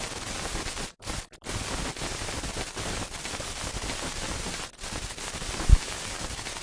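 Steady hiss and static with several brief dropouts, the noise of an old film sound track with no recorded sound on it; a single low thump about five and a half seconds in.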